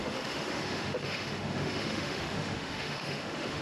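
Wind buffeting the microphone and water rushing past the hull of a sailing yacht under way in a swell, over a low steady hum, with a few small knocks.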